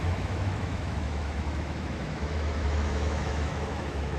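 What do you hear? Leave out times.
Diesel farm tractors driving past one after another, their engines giving a steady low rumble that swells and eases as each one goes by.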